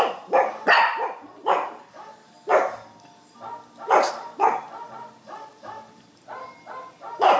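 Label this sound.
dog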